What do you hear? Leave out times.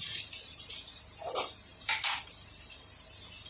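A few light knocks and clinks of kitchen containers being handled as a jar is taken down from the shelf.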